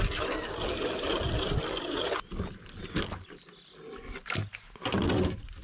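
Water spraying from a garden hose nozzle onto a plastic folding table, a steady hiss that stops abruptly about two and a half seconds in. It is followed by a few short knocks and handling noises.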